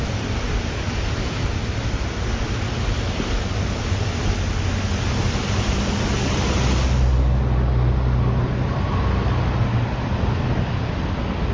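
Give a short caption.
Steady rushing wind and road noise on a bicycle-mounted camera while riding, with a fluctuating low rumble.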